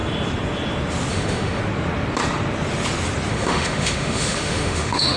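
Tennis balls being struck by rackets during a doubles rally: a sharp pock about two and a half seconds in, another near the end, and fainter ball bounces between. A brief high squeak follows the last hit.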